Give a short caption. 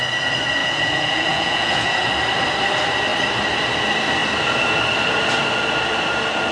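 Toronto Rocket subway train pulling out of the station.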